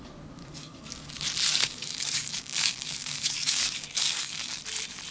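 Aluminium foil wrapper being crumpled and peeled open by hand, crinkling in irregular bursts that start about a second in.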